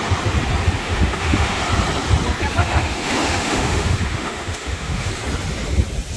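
Sea surf washing up the beach, with wind buffeting the microphone.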